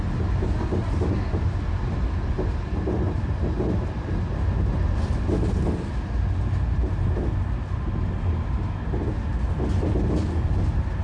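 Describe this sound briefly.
Cabin noise of a Scania K230UB single-deck bus under way: its five-cylinder diesel and the road make a steady low rumble, with a faint high whine and frequent rattles and knocks from the body and fittings.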